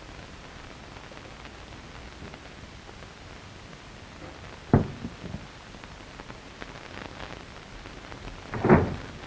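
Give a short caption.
Steady hiss of an old 1930s film soundtrack.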